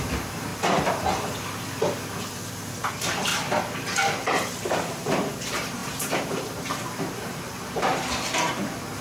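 Scattered light knocks, clicks and clatter of household objects being moved about, a dozen or so irregular strikes.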